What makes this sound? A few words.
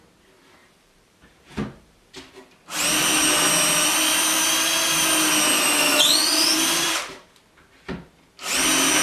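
cordless drill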